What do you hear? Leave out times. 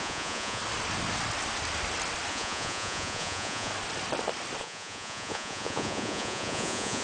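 Heavy rain pouring steadily during a thunderstorm, with long rolls of thunder.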